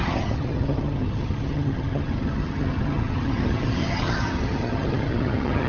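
Steady low rumble of a car running close by, with road traffic noise.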